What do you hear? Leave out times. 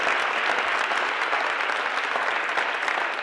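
A large audience applauding: many hands clapping steadily together in a hall.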